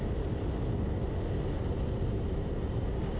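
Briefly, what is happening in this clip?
Steady road and engine noise of a car driving along a highway, heard from inside the cabin: an even rumble of tyres on asphalt that does not change.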